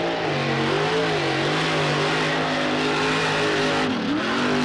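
Lifted mud truck's engine at high revs, held high while it drives through a pit of muddy water, with the hiss of mud and water spraying from its tyres. The revs drop briefly about four seconds in and climb again.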